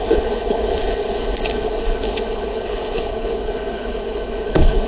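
Honeybees buzzing over an opened hive in a steady drone, with a few light clicks and one sharp knock near the end.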